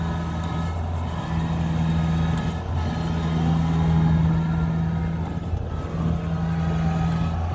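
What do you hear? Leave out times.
Kubota rice combine harvester's diesel engine running steadily under load as the tracked machine crawls through deep paddy mud.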